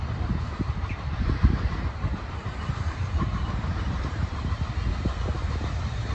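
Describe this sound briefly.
Wind buffeting the microphone outdoors: an irregular low rumble in gusts, over a faint steady hiss.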